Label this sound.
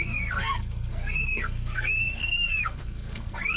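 screaming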